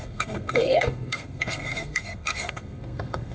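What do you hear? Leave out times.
Metal spoon clinking and scraping against a ceramic bowl as ground spice powder is stirred, in a quick run of small clicks, with scattered taps later on.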